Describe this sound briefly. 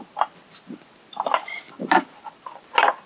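Cordless impact driver driving screws in several short runs.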